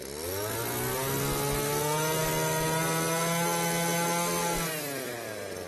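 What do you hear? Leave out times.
Tanaka 23cc two-stroke brush cutter engine idling.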